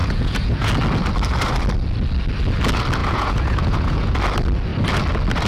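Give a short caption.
Wind buffeting the camera microphone over the rattle and crunch of mountain-bike tyres on a dirt trail during a fast descent, with frequent knocks from bumps.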